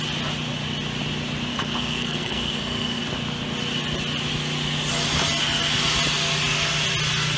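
Sawmill woodworking machinery running steadily on teak boards, a constant hum under a hiss. The hiss thins out after the first moment and comes back louder about five seconds in.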